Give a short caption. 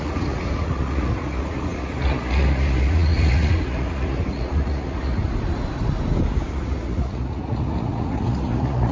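Tractor engines running as tractors drive past one after another, mixed with passing car engines. The pitch of the engines rises and falls as they pass.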